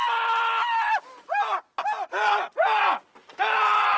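A man screaming. A long, high held scream comes first, then a string of short wailing cries that rise and fall in pitch, and another long scream near the end.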